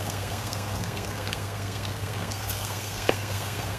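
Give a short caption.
Batter-coated chicken pieces deep-frying in hot oil in an iron karahi: a steady sizzle full of small crackles as more pieces are dropped in. A low steady hum runs underneath.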